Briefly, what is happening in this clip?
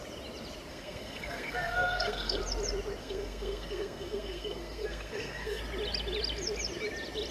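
Several wild birds calling at dawn.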